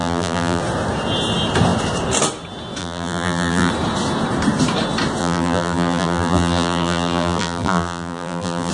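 Steady background hiss and rumble, with faint scratches of a ballpoint pen writing on a paper cheque and one sharp click near the end.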